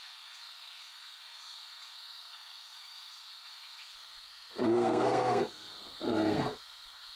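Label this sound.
animal call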